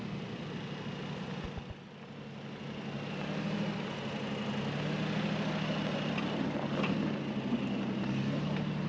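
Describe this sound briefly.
Engines of off-road 4x4 trucks running at low speed as they crawl one after another up a rutted dirt trail, the engine pitch wavering as the throttle is worked, with a few sharp knocks along the way.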